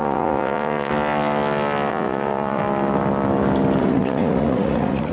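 A single-engine piston warbird flying overhead. Its engine note sinks slowly in pitch as it passes, then fades about five seconds in.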